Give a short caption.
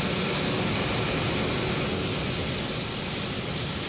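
Steady, loud rushing roar of a high-pressure steam jet blasting from a mono-tube flash boiler's nozzle, with the burner firing beneath the coil. The jet's thrust is strong enough to push the thermocouple probe around.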